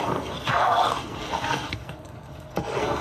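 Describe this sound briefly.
Metal spoon stirring thick sweet pongal in a pot: soft, wet squelching strokes.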